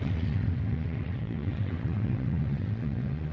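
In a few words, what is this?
freight train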